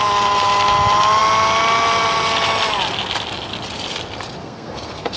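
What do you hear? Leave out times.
Ultra-micro RC jet's small electric motor whining at a steady high pitch, with bursts of low rumble.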